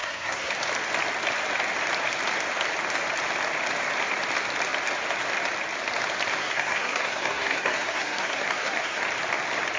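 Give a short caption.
Long, steady applause from an audience, many hands clapping at once.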